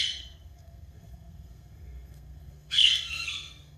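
Indian ringneck parakeet giving two short harsh squawks, one right at the start and another about three seconds later.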